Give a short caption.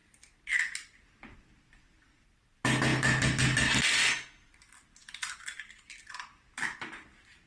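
Eggs being cracked by hand into a small bowl.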